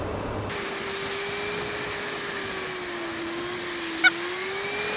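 Suzuki Bandit's inline-four engine running steadily at road speed, its note dipping slightly and rising again as the throttle changes, under a steady rush of wind and wet-road noise. A single short click about four seconds in.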